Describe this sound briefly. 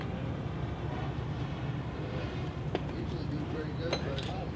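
Indistinct voices talking over a steady low rumble, with two sharp clicks in the later part.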